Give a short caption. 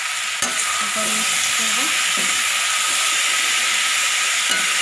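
Potato and vegetable pieces sizzling in hot oil in a metal kadai while a metal spatula stirs them, being fried down with spices.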